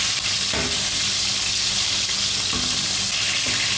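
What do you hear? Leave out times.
Slices of tambakol (tuna) deep-frying in hot cooking oil in a pan, a steady sizzle.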